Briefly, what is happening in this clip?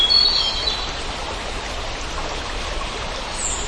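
Recorded nature sounds: birds chirping and singing in short, scattered high calls over a steady hiss.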